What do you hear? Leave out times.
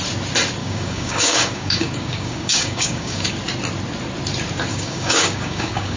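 Wet eating sounds from drumstick curry eaten by hand.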